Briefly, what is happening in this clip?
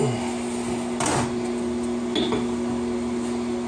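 A steady electrical hum, with light clinks of a metal tool against a glass measuring cup of clear plastisol.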